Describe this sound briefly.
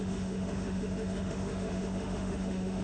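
Freshly rebuilt Mercruiser 350 small-block 5.7-litre V8 inboard engine of a sterndrive speed boat, running steadily at idle out of the water, fed cooling water by a hose.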